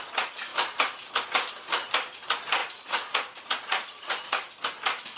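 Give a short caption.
An SLC powerloom with a dobby machine, running at speed.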